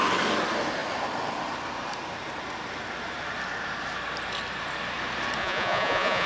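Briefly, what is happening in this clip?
Road vehicles passing by one after another.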